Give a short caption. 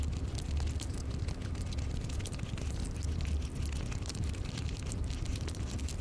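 Close-miked eating sounds: chewing and wet mouth noises with small clicks and crackles as food is torn by hand and eaten, over a steady low hum.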